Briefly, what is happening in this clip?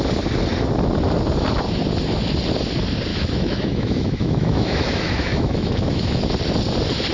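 Wind buffeting the camera's microphone while sliding down a ski slope, with the hiss of the snow under the board or skis swelling and fading.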